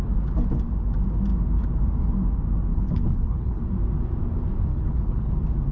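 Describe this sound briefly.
In-cabin driving noise of a 2010 Volvo S60 at motorway speed: a steady low rumble of tyres, road and engine.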